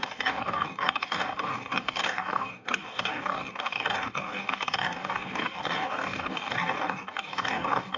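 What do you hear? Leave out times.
Hand-cranked piston ring filer: the abrasive disc is spun by the crank handle while a piston ring's end is held against it, giving a continuous rattling grind as the ring end gap is filed.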